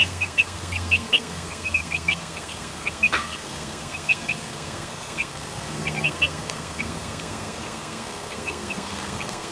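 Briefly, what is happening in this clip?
Young chicks peeping.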